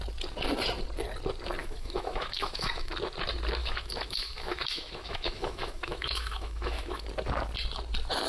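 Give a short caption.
Close-miked eating: wet chewing and crunchy bites of braised pig intestines and green peppers, a dense, continuous run of small clicks and smacks.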